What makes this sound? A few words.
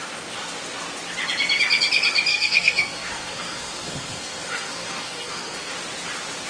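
bird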